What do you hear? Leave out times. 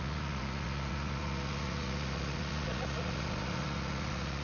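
A small river ferry's diesel engine running steadily under way.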